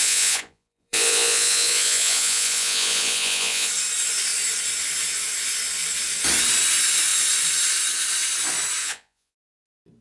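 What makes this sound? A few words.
drill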